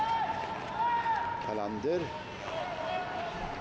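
Mostly a man's voice commentating in Swedish, with short pauses, over faint arena background noise.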